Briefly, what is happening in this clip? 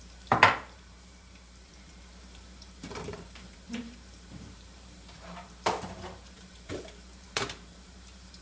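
Kitchen clatter of cookware and utensils: a pot lid, pans and bowls knocking on the stone counter and stovetop.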